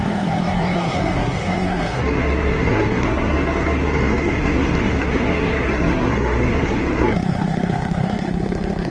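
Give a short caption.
The four small single-cylinder engines of a four-engine, four-wheel-drive go kart (848cc in all, one engine driving each wheel) running hard off-road. Their revs drop and climb again several times.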